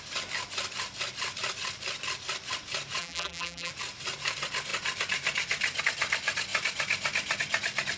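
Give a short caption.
Hand drill for friction fire: a wooden spindle spun back and forth between the palms, grinding in a wooden hearth board to work up an ember.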